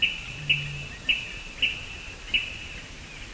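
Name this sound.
bittern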